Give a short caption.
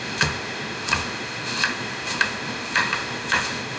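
Kitchen knife chopping on a wooden cutting board.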